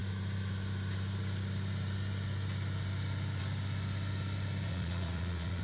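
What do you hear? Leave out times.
Case IH 1455 XL tractor's six-cylinder turbo diesel running steadily under load while pulling a disc harrow through the soil.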